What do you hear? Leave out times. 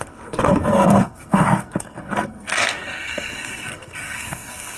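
Close handling noise: an arm rubbing and scraping over the phone's microphone.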